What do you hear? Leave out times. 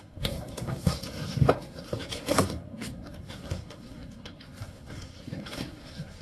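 Paper and cardboard rustling, with scattered light taps and crinkles, as printed cross-stitch chart packets are handled and lifted out of a cardboard shipping box.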